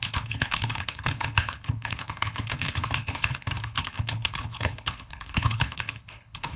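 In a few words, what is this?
mechanical keyboard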